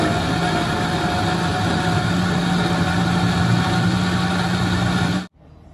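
Countertop blender motor running steadily, grinding soaked corn kernels and water into a purée; it cuts off suddenly near the end.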